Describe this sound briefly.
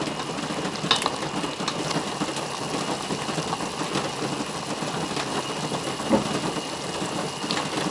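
A pot of pork adobo simmering on the stove with a steady bubbling rumble, broken by a few sharp clicks and knocks.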